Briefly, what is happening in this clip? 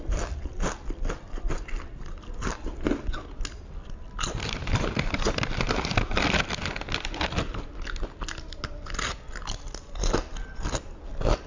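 Close-miked crunching and chewing of Balaji potato chips, a fast run of crisp cracks and crackles.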